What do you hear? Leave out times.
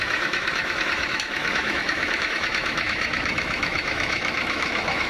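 A sawmill's stationary engine running steadily and driving the saw's pulley shaft through V-belts.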